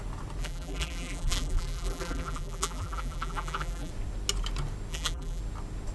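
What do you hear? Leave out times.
Light, irregular clicks and taps of a cassette deck mechanism's plastic and metal parts being handled and turned over by hand, a handful of sharper clicks scattered through.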